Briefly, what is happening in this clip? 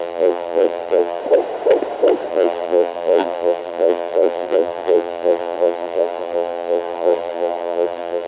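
A pocket fetal doppler's speaker playing a 10-week fetal heartbeat.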